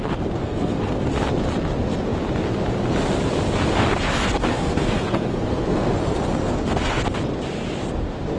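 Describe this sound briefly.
Heavy wind rushing over a bicycle-mounted camera's microphone as the bike descends at close to 30 mph.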